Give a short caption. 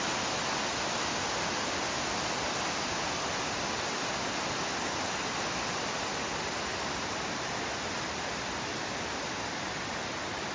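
Steady rushing of a large waterfall's water, with no rhythm or distinct events.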